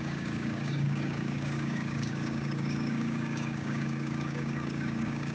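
Suzuki 140 outboard motor running steadily at low speed, an even engine drone.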